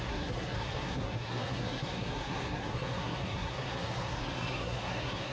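Fire engine's diesel engine running steadily, a constant low drone.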